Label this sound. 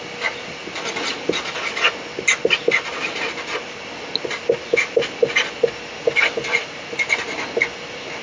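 marker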